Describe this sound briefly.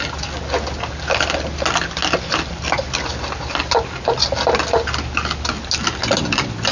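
Raccoons crunching dry cat food kibble from a bowl: rapid, irregular crisp crunches and clicks that come in denser spells, over a low steady hum.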